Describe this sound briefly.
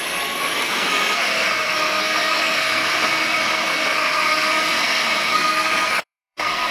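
Hutt C6 window-cleaning robot running on the glass: the steady whine of its suction fan, which holds it to the pane.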